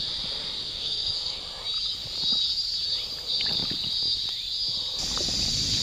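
Steady high-pitched insect drone in the surroundings, with a few faint clicks.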